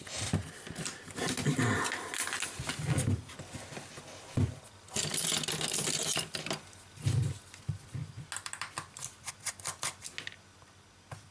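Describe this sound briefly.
Disassembly of a BQ Aquaris E6 smartphone.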